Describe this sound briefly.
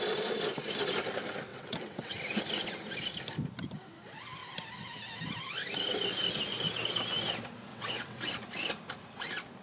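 High-pitched drivetrain whine from an electric Axial SCX10 RC crawler, its 35-turn Holmes Hobbies Torquemaster brushed motor and hardened transmission gears, coming and going in several bursts of throttle as the truck crawls over dirt and rocks.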